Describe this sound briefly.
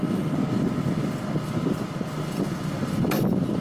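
Tracked excavator's diesel engine running steadily with a constant hum, as it lifts a precast concrete manhole section on chains.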